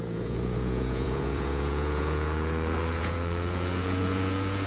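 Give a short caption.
SRK 400 motorcycle's parallel-twin engine and exhaust under way, its pitch climbing as it accelerates and falling back as the throttle closes, several times over.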